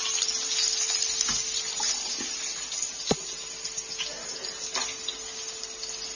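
Tempering of seeds and chopped green chillies sizzling in hot oil in a kadai: a steady hiss, with light clicks and scrapes of a wooden spatula and one sharp knock about three seconds in.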